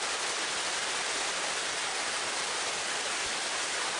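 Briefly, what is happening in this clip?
Waterfall cascading in steps down a mossy rock gully: a steady rush and splash of falling water.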